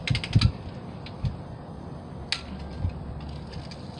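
BB gun being worked by hand: a quick run of metallic mechanism clicks, as when it is cocked, then a single sharp click about two and a half seconds in.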